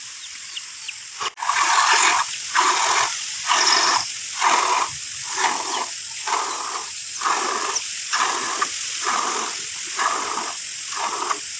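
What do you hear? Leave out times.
Milk squirting into a bucket in short rhythmic spurts as a cow is hand-milked.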